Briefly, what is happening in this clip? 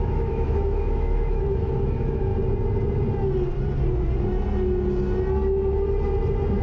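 Bobcat T650 compact track loader's diesel engine and hydraulics running hard, heard from inside the cab: a loud steady drone with a whine on top.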